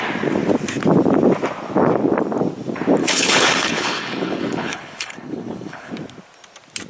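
Gunfire from a Snider Mk III rifle firing a .577 Snider Boxer cartridge. A sharp crack comes right at the start, and the loudest report comes about two and a half seconds in.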